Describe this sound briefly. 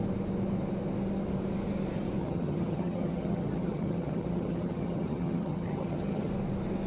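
City bus driving, heard from inside the passenger cabin: a steady engine and drivetrain hum with rumbling road noise.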